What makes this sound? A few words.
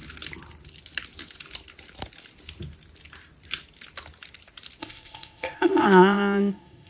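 plastic sheeting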